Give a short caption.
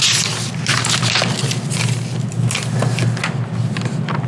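A man's breathy, mostly unvoiced laughter.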